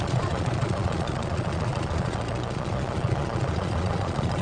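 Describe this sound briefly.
Tractor engine running steadily close by, with a rapid, even firing beat.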